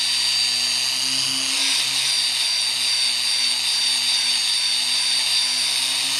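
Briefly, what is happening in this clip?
Electric polishing motor spinning up and running steadily with a high whine, its orange polishing wheel rubbing against the perforated steel cutting plate of an antique meat grinder.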